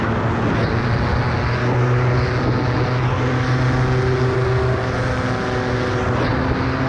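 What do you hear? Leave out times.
Polini Thor 250 single-cylinder two-stroke paramotor engine running steadily at high throttle, heard close up from the pilot's seat with propeller and wind noise.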